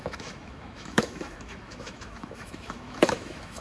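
Soft tennis ball being hit back and forth in a rally: two loud, sharp racket strikes about two seconds apart, with fainter hits and bounces between.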